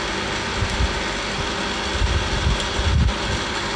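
Steady background hiss with several dull low thumps scattered through it.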